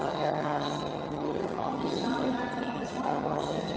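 Voices of passers-by talking in a covered shopping arcade, with footsteps on the tiled floor.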